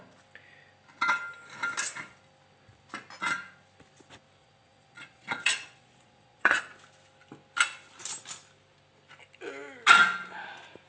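Steel rebar rod clanking and scraping against a homemade rebar stirrup bender, a channel-iron bar with a bearing roller, as the rod is bent around it by hand. About ten sharp metallic clinks and knocks come at uneven intervals, with the loudest near the end. The tool is not fixed down, so it shifts and knocks as it is worked.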